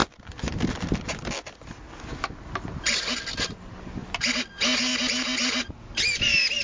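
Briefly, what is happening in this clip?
Handling noise on a small video camera mounted on a model plane: irregular knocks, scrapes and rubbing.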